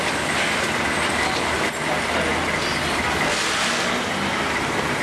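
Steady, loud rushing noise with no clear rhythm or tone.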